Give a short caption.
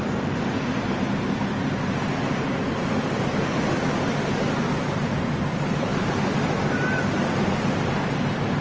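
Wind and water noise with a steady low drone from a passing container ship's engine.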